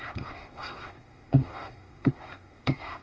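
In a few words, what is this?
spatula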